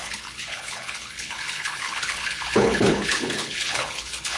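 Danish dough whisk stirring yeast and sugar through lukewarm water in a glass bowl: soft, continuous swishing and sloshing of the water, with one louder stroke about three seconds in.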